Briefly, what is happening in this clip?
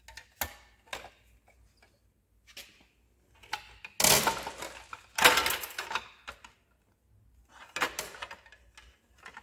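Belt covers being handled and fitted onto an industrial sewing machine head: a series of irregular clicks and knocks with short scraping rubs.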